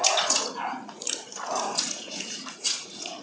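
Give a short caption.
Close-miked eating sounds: fried chicken being bitten and chewed, with a steady run of crisp crunches and clicks over wet chewing and mouth sounds.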